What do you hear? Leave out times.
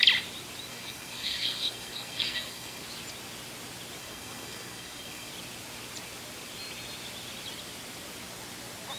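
Wild bird calls.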